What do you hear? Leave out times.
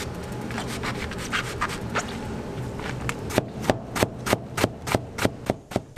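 Chinese cleaver slicing large green onion stalks on a plastic cutting board.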